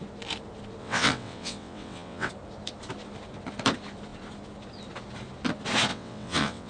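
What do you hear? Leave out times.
Carpet-covered wooden panels handled and set down on a wooden workbench.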